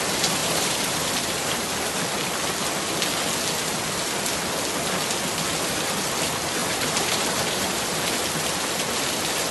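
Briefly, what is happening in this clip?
Steady rain falling, an even hiss of raindrops without a break.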